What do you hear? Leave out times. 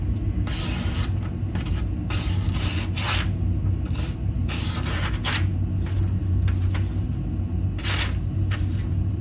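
A folding pocket knife slicing through thin cardboard in repeated short strokes at an uneven pace; the blade is not freshly sharpened. A steady low hum runs underneath.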